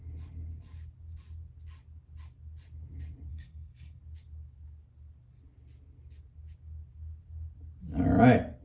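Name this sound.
razor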